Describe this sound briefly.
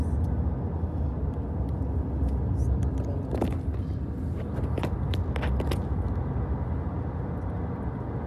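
Steady low rumble of a car driving at road speed, heard from inside the cabin.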